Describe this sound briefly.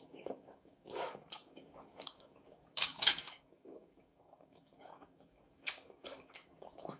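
Close-up eating of ramen: chewing and mouth sounds, with metal chopsticks and a spoon clicking against the bowl many times.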